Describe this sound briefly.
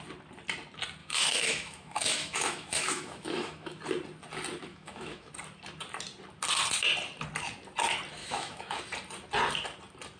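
Close-up eating sounds: crisp kerupuk crackers bitten and crunched, with chewing of gado-gado in between.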